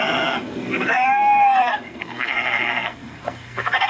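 Recorded sheep and goat bleats, about four calls in a row, played by the sound system through the small built-in speaker of a G-scale model livestock car.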